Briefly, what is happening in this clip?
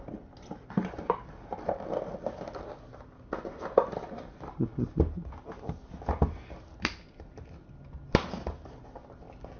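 A sealed box of trading cards being torn open and unpacked by hand: irregular crinkling, tearing and scraping of cardboard and plastic packaging, with several sharp clicks and snaps.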